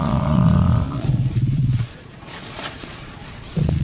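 Lions growling low and rough as they wrestle a buffalo bull down. About two seconds of loud growling give way to a quieter spell, and the growling starts again loudly just before the end.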